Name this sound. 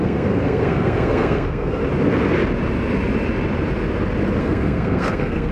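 airplane cabin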